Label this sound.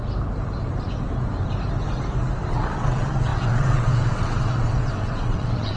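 road traffic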